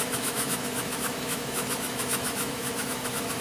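Soft-graphite Palomino Blackwing Volume 155 pencil shading on paper with light pressure, a faint scratchy rasp of quick, even back-and-forth strokes, several a second.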